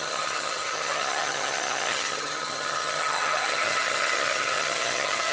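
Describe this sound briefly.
Xiaomi G11 cordless stick vacuum switched on, its motor whine rising as it spins up.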